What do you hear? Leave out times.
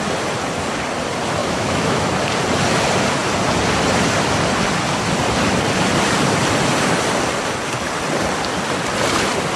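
Ocean surf.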